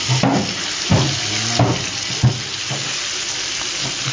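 Steak sizzling steadily in a frying pan, with four sharp clicks of metal tongs against the pan as the meat is moved.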